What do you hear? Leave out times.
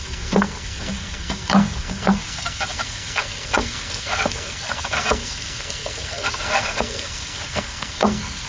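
Steel chisel chopping into a wooden beam to cut a joint notch by hand.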